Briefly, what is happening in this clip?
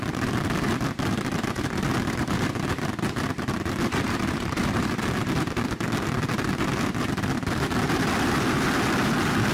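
Aerial fireworks display: a rapid string of sharp bangs.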